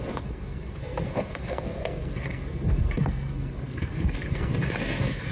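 Low steady hum inside a car's cabin, with small rustling and handling noises and one sharp click about two and a half seconds in.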